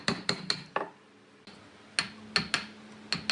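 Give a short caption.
Wooden mallet striking a chisel that chops into a wooden post.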